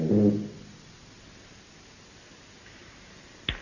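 A sousaphone holds its last low brass notes for under a second and then stops, leaving quiet room tone; a single short click comes near the end.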